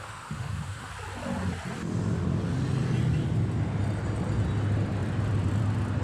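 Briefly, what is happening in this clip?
Road traffic noise heard from a moving bicycle.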